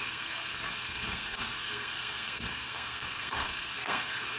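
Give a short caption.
Scattered small clicks, taps and crinkles from handling the taped end of a sealed bat tube as it is worked open.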